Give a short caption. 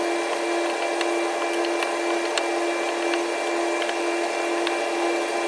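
A steady machine hum over a hiss, with a few faint clicks of an adjustable wrench on an AN fitting being tightened in a vise.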